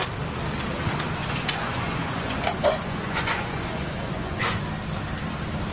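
Kitchenware clatter at a noodle soup stall: scattered short clinks and knocks of a metal ladle, bowls and serving utensils against steel trays, over a steady low hum.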